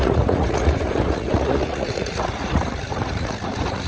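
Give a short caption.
Rolls-Royce Griffon 74 V12 engine of a Spitfire XIV idling on the ground, propeller turning, a steady deep running sound.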